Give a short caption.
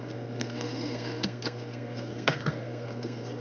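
A cardboard product box being handled and shifted on a tabletop: a few sharp knocks and taps.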